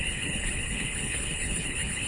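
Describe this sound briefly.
Insects chirring steadily in the waterside grass.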